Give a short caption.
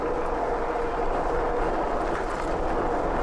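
Himiway Zebra fat-tire e-bike riding along the road: a steady hum with a held tone, from the tires and drive, and a couple of light clicks.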